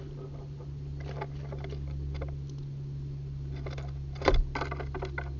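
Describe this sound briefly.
Eastern gray squirrel scrabbling and tapping on a wooden fence rail right beside a GoPro as it takes peanuts: a run of small clicks and scratches.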